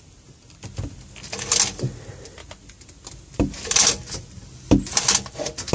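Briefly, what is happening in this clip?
Chain-type filter wrench and hands working a plastic fuel filter canister loose from its adapter: irregular clicks, knocks and short scraping rasps.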